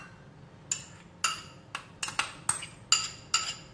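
Metal spoon clinking against a small glass bowl, about a dozen quick, irregular ringing taps as garlic-ginger paste is scraped and knocked out of it.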